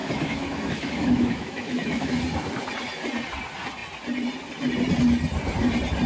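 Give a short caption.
Express train with an electric locomotive passing at about 100 km/h.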